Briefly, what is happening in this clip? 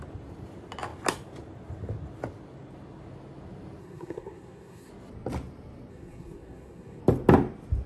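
A plastic bag crinkling and rustling as it is handled, in scattered crackles.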